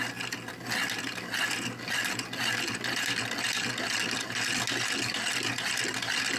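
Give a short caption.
3D-printed plastic rotary-to-elliptical mechanism turned by hand: plastic wheels and pin sliding in oval yoke slots, a dry rattly clicking and rubbing of plastic on plastic.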